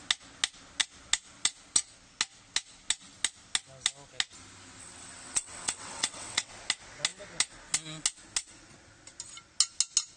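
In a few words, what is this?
hammer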